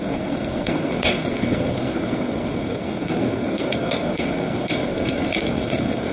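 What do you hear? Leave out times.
Scattered sharp clicks and taps of hard plastic Transformers figure parts being folded and handled, a few much louder than the rest, over faint room tone.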